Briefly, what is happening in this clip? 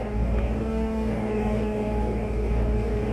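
Diesel engine of heavy earthmoving machinery running steadily with a constant pitched drone and deep rumble.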